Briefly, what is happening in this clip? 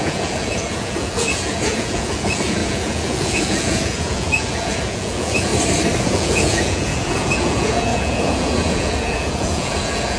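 Freight cars of a BNSF train (tank cars, boxcars and covered hoppers) rolling past at speed. Steel wheels rumble steadily on the rails, with a running clickety-clack as the trucks pass over rail joints.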